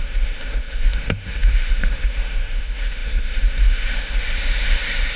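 Wind rush and low rumble on a helmet-mounted camera's microphone as a BMX bike races over a packed dirt track, with tyre noise and a single sharp click about one and a half seconds in.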